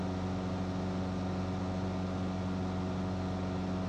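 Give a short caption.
Light aircraft's piston engine and propeller running at a steady cruise setting, a constant drone heard from inside the cockpit, with rushing airflow beneath it.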